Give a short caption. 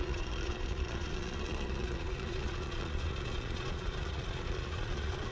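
Drill press running steadily, its twist bit being fed down into a hardened-steel lawn mower blade to start a hole.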